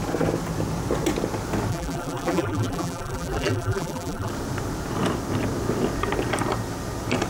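Toy train car handled on a wooden track: a steady low rumble with a few sharp clicks, about one, three and seven seconds in, as the wheels and body knock against the track.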